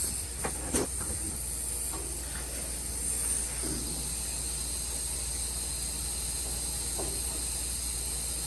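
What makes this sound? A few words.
rivet puller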